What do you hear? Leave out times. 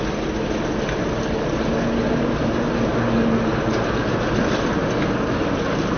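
Heritage diesel train engine running and growing louder as the train approaches.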